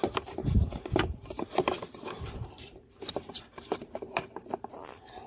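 Hard plastic glove compartment door and dash trim of a Subaru WRX being handled: a run of irregular sharp clicks and knocks with soft scraping between, as a tab is worked into its hole.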